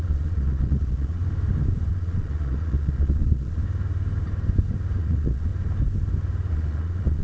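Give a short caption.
Kawasaki Versys 650's parallel-twin engine running steadily while the motorcycle cruises, heard as a low, even rumble mixed with wind buffeting on the microphone.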